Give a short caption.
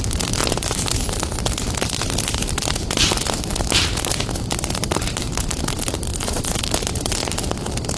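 Wood fire crackling in a fireplace: irregular sharp pops and snaps, some louder than others, over a faint low rumble.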